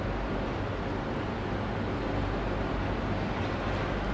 Bordeaux Saint-Jean, Bordeaux, France - BDX Gare 03